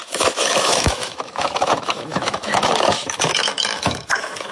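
Crackling, clicking and crinkling of Hot Wheels cardboard-and-plastic toy packaging being handled and pulled apart close to the microphone.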